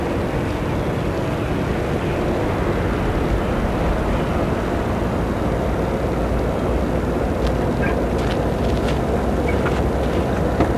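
Steady low outdoor rumble of open-air ambience, with a few short sharp clicks in the last few seconds.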